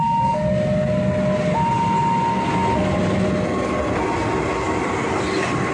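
A KAI CC206 diesel locomotive passes close by hauling its train: a steady engine rumble with wheel-and-rail noise that swells about half a second in. Over it, the level-crossing warning alarm sounds two alternating tones, high then low, each held for about a second.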